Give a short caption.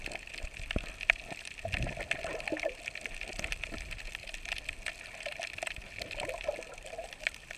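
Water sloshing and gurgling around a camera held just under the surface while snorkeling, with irregular louder swells.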